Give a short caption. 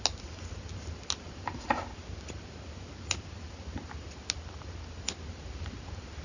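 Scattered sharp plastic clicks and taps from handling lipstick tubes and a plastic slime jar.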